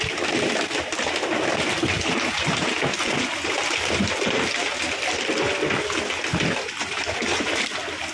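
Live tilapia flapping and splashing in wet plastic fish crates, with many irregular wet slaps and knocks over a steady hiss of running water.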